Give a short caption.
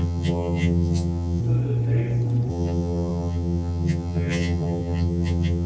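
Scattered small, faint clicks and taps of precision tools and tiny screws being worked out of a smartphone's frame, over a steady low hum.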